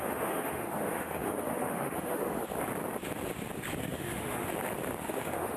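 A car driving through a tunnel over a rough, unpaved rock floor: a loud, steady rumble of engine and tyres on gravel.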